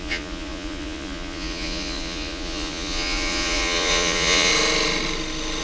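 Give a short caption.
Wood lathe running steadily with a motor hum while a turning tool cuts beads into the outside of a spinning green casuarina bowl.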